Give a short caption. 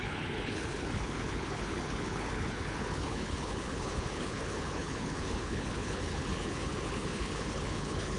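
Water rushing over a river weir, a steady, continuous rush of white water, with the low, even hum of the cruise boat's engine underneath.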